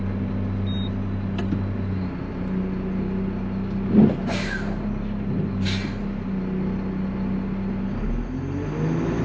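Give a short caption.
Front-loading garbage truck's diesel engine running with the hydraulics working, its pitch stepping up and down while a dumpster is handled.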